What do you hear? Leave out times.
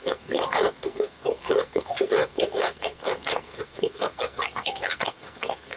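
Close-miked chewing of a mouthful of soft sandwich.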